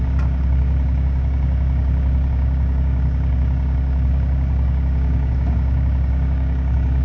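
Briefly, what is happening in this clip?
Wacker Neuson EZ38 mini excavator's diesel engine idling steadily.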